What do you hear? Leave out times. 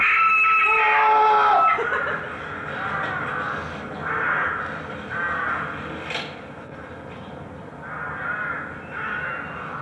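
Crows cawing repeatedly, with pauses between calls, in an outdoor winter film ambience.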